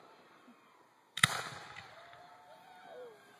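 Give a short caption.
Fireworks going off: a rapid, continuous crackle of many small sharp bangs over a steady hiss.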